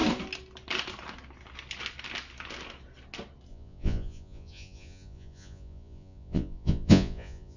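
Plastic bag crinkling loudly as it is pulled open and a frozen fish fillet is taken out of it, followed by a few sharp knocks, one about three and a half seconds in and three close together near the end.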